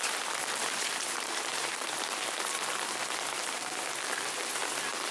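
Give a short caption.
Steady rain falling on asphalt pavement, an even hiss dotted with sharper ticks of single drops.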